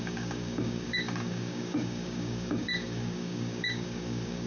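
Handheld TLD.500 hydrogen leak detector giving four short, high beeps at irregular intervals of about a second. The sparse beeping is its response to a very, very small hydrogen leak of 1.4 grams per year.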